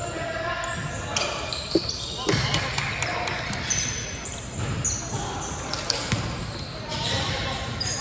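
Basketball game on a wooden hall court: the ball bouncing, sneakers squeaking on the floor and players calling out, all echoing in the large hall.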